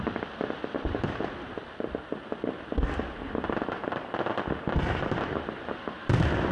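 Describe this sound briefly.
Aerial fireworks display: a dense, continuous run of bangs from bursting shells over steady crackling.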